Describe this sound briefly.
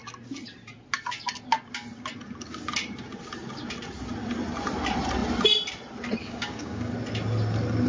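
Light metallic clicks and taps of a screwdriver working the screw terminals of a generator's voltage regulator.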